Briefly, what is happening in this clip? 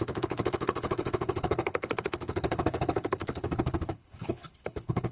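Chef's knife chopping rapidly through a halved purple carrot onto a wooden chopping block, a fast, even rattle of strikes.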